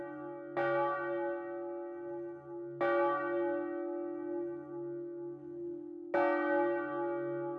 Rue du Doyen, Fruges, France - clocher de l'église de Fruges
Fruges (Pas-de-Calais)
Cloche de l'église - volée
France métropolitaine, France, 11 March